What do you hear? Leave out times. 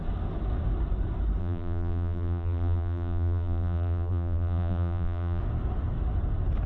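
Steady rushing noise of a moving bicycle ride: wind on the camera microphone, heaviest in the low rumble, with tyres rolling on the road.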